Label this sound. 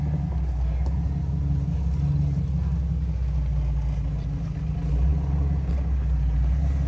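vehicle engine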